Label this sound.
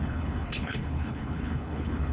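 cutlery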